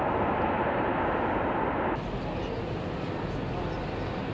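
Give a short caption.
Airliner engines.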